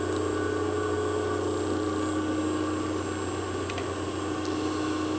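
Four 5-horsepower three-phase motors running steadily under load, two on the 60 Hz mains and two fed by a 30 horsepower variable frequency drive at 65 Hz: an even electrical hum with a thin, high, steady whine over it. A few faint clicks sound over the hum.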